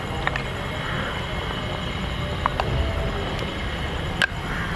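Steady rumbling background noise with a few sharp clicks of a utensil against a metal vessel as garlic chutney is added to the chaat, the loudest click near the end.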